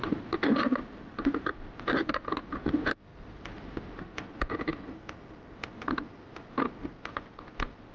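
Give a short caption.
Irregular rustling, scraping and clicking handling noise close to a body-worn camera as hands and clothing work a fishing reel and line.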